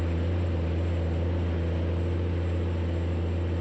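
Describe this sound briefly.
Case IH 535 HD Steiger articulated four-wheel-drive tractor's diesel engine running steadily under load while pulling a vertical tillage tool.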